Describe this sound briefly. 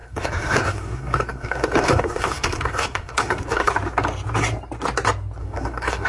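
Twist ties being worked off plastic model-kit parts by hand: a run of scratchy rustling with many small sharp clicks.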